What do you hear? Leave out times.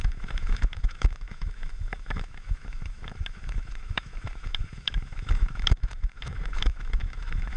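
Scott Gambler 720 downhill mountain bike descending a rough dirt trail at speed, rattling and clattering over rocks and roots with a steady stream of irregular knocks, over a constant low rumble of tyre noise and wind on the microphone.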